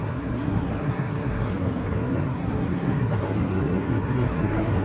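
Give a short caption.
Antonov An-70's Progress D-27 propfan engines, with contra-rotating eight- and six-bladed propellers, running steadily on the ground.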